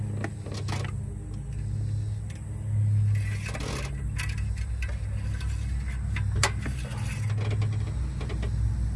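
Scattered light clicks and taps of hands handling parts in a car's engine bay, with one sharper click about two-thirds of the way through, over a steady low hum.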